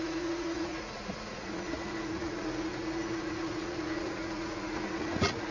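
Vacuum cleaner running steadily with a constant motor hum, picking up sanding dust, with a sharp knock a little over five seconds in.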